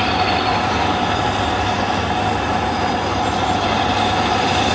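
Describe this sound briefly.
BR Standard Class 5 4-6-0 steam locomotive No. 73082 'Camelot' and its train approaching along the line.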